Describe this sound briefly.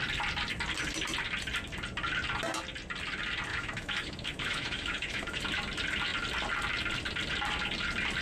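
A wok of vegetable soup heating towards the boil on a gas burner.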